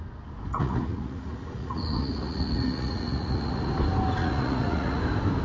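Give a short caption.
Double-deck electric commuter train running along a station platform.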